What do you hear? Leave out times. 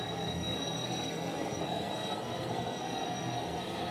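Glassblowing furnace burners and blowers running with a steady rushing roar and a faint steady high whine.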